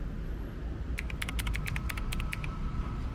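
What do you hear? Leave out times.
Steady low rumble of road traffic.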